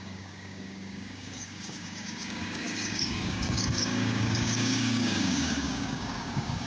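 Engine hum of a passing vehicle, swelling to a peak a little past the middle and then fading. A bird chirps several times over it.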